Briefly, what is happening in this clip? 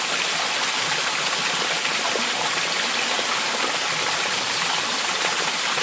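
Running stream water, a steady, unbroken rush.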